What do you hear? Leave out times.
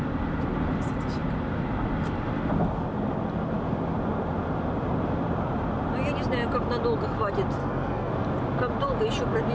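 Steady road and tyre noise of a car cruising at highway speed, heard from inside the cabin.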